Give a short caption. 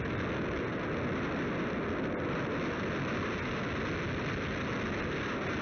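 Steady wind rushing over the microphone of a camera moving along a road, a constant loud rush with no change.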